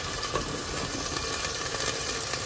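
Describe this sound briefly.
Minced meat and onions sizzling steadily in a pan, with a couple of faint clicks.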